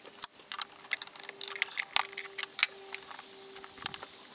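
Hard plastic clicks and knocks from a Volvo S80's air filter housing lid being pushed and worked down over the filter box to clip in its three rear tabs.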